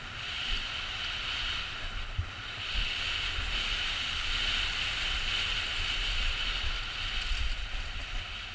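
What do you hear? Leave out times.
Wind rushing over a helmet-mounted camera with the rumble and rattle of a downhill mountain bike running fast over a dirt trail.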